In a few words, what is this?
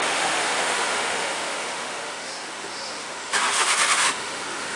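stream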